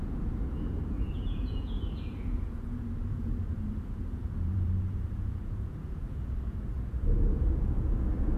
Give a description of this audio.
Au bord de la Via Rhôna sous le pont suspendu de Seyssel qui enjambe le Rhône, les bruits rythmés du passage des véhicules, quelques sons de la nature . Zoom H4npro posé verticalement les bruits du vent sur la bonnette reste dans des proportions acceptables et manifestent sa présence.